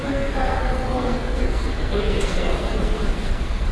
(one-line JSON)
{"title": "Margit híd, Budapest, Hungary - (156 BI) Metro at Margit hid", "date": "2017-06-14 14:56:00", "description": "Binaural recording on a metro platform at Margit hid.\nRecorded with Soundman OKM on Sony PCM D100", "latitude": "47.52", "longitude": "19.04", "altitude": "107", "timezone": "Europe/Budapest"}